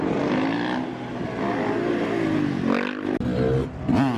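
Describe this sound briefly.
Several dirt bike and supermoto engines revving up and down, overlapping, as the riders work the throttle through wheelies.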